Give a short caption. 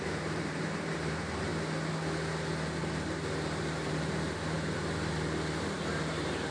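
Motorboat engine running steadily under way, a constant low hum over the rush of the churning wake and wind.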